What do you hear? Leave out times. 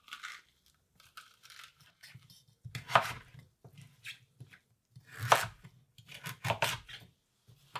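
Chef's knife cutting butternut squash on a wooden chopping board.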